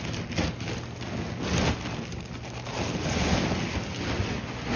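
Paper filter bag of a soot vacuum rustling and crinkling as it is pulled out of the drum and handled, with a couple of sharper knocks about a half and one and a half seconds in.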